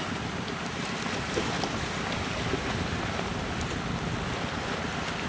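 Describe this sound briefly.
Steady wind buffeting the microphone over the rush of open sea water around a boat, with a few faint brief splashes from dolphins breaking the surface.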